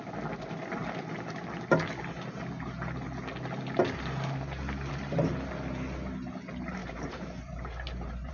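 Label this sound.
cooking pot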